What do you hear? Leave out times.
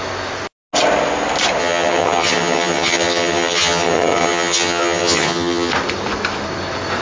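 Kitchen knife chopping on a cutting board.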